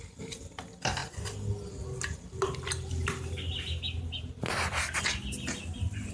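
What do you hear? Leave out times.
Scattered clinks and knocks of a spoon and a plastic pitcher being handled, with short chirps of birds coming again and again in the background.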